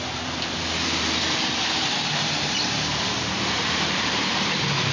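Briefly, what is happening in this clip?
Road traffic passing on wet asphalt: motorcycles, cars and a minibus going by, their tyres hissing on the wet road, with engine hums swelling and fading as each passes.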